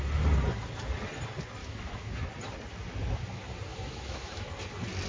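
Uneven low rumble of a tuk tuk (auto-rickshaw) riding through city traffic, loudest about half a second in.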